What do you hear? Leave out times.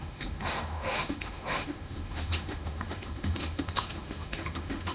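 Close-miked eating sounds: irregular wet mouth clicks and chewing of braised pork, with light clicks of wooden chopsticks picking at food in a ceramic bowl.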